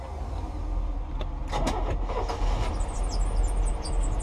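Boat engine idling with a steady low rumble, freshly started. Short high chirps start about three seconds in.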